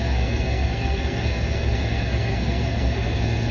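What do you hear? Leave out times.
Steady rumble of an A-10 Thunderbolt II in flight, heard from inside the cockpit: the noise of its twin turbofan engines and the airflow over the canopy, unchanging throughout.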